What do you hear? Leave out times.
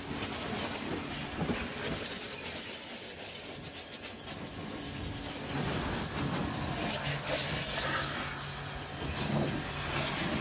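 Pressure washer running, its water jet hissing as it sprays into a car's engine bay over a steady low hum from the pump.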